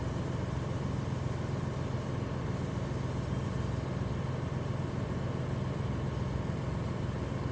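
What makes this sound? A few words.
engine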